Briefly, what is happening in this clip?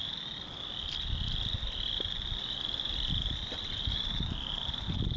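A dense chorus of frogs calling from the marsh.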